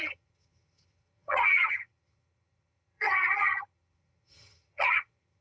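A person's high-pitched voice in four short vocal bursts, about a second or more apart, with quiet between them.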